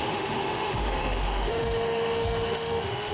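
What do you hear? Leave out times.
Electric tipping motors of remote-control model dump trucks whining steadily as the loaded beds rise.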